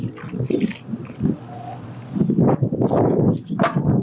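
A man making wordless vocal sounds, loudest in the second half. Short hissy shakes in the first second come from seasoning being shaken out of a bottle onto a tray.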